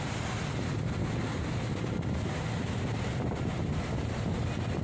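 Wind buffeting the phone's microphone: a loud, steady, rumbling rush that flutters in level.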